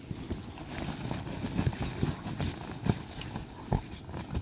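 Irregular thumps and knocks on an inflated vinyl bounce house, with rubbing of the vinyl, as a puppy paws at, mouths and pushes its padded bolster.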